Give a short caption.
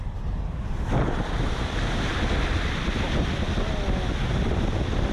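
Mercedes-Benz Sprinter van driving through floodwater about a foot deep over the road. A low rumble from the van.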